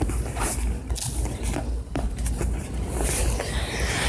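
A few faint clicks and ticks over low background noise, with the sharpest ones about a second and two seconds in.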